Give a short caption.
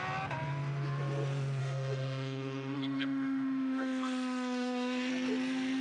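A GT race car's engine accelerating hard past trackside.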